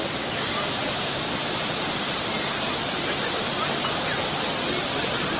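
Steady rush of a small waterfall: falling water splashing onto rocks.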